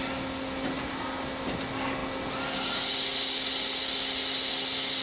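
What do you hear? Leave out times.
Tornos Schaublin 65 CNC lathe running: a steady machine hum with a constant tone over a hiss, and a few brief rising and falling whines as its turret and axes move.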